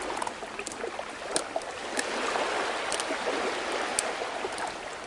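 Water lapping and trickling around a moored boat, with a few faint clicks and knocks.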